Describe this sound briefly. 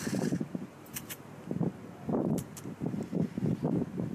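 A cat eating from a bowl, chewing mixed dry and wet food in quick, irregular crunches that come in bouts.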